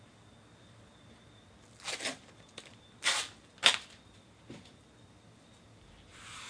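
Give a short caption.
Baseball trading cards being handled: a few sharp snaps.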